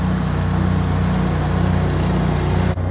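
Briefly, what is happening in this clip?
Engine of a riderless Wright stand-on mower running under the Greenzie autonomous kit, a steady low drone.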